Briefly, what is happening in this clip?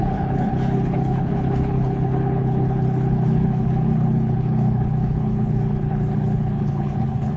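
Off-road vehicle's engine running steadily at low trail speed, with a rumble underneath from the rough dirt track.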